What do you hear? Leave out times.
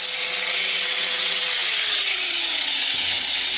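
Angle grinder cutting through a steel motorcycle exhaust pipe, a loud shrill grinding that carries on steadily.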